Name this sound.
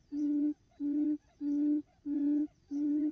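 buttonquail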